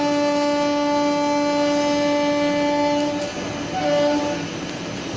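Indian Railways locomotive horn sounding one long, steady blast of about three and a half seconds, then a shorter blast at a slightly different pitch about four seconds in, over the running noise of the passenger coaches.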